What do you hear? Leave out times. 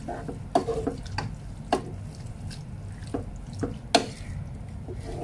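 A wooden spoon stirring spaghetti through a thick sauce in a metal pot: irregular knocks and scrapes against the pot's sides and bottom, over a steady low hum.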